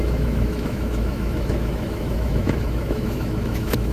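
Vehicle engine running steadily with a deep low rumble while driving slowly along a rutted dirt track, with one sharp click near the end.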